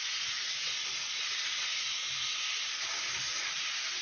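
Disinfectant sprayer spraying with a steady hiss.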